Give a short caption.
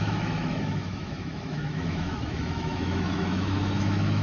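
Detroit diesel engine of a Freightliner Classic log truck running at road speed, heard from inside the cab, its note easing off and coming back a couple of times. A steady hiss of tyres on the wet road lies underneath.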